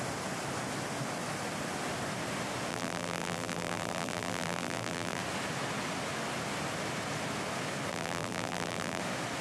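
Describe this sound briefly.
Steady rush of a river cascade, white water tumbling down over rock ledges and boulders.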